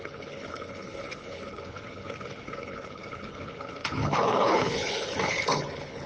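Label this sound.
pot stirring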